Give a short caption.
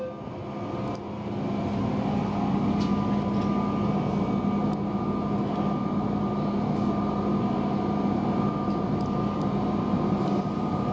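Metro-Cammell electric multiple unit pulling away and running, heard from inside the car.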